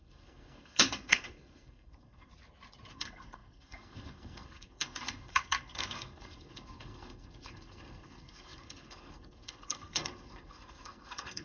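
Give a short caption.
Irregular small clicks, snips and rustles of control wire being handled and worked with needle-nose pliers, with a few sharper clicks among them.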